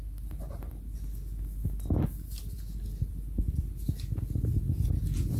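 Light clicks and brushing of painting tools being handled on a desk, over a low room hum, with one louder knock about two seconds in.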